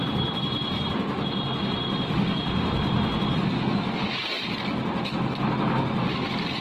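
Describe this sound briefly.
Lift-type concrete mixer (dhalai machine) running steadily, its engine turning the mixing drum while it is loaded.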